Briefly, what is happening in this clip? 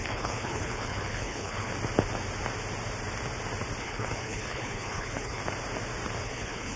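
Surface noise of an old 1930s film soundtrack.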